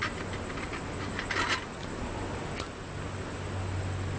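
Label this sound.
lighter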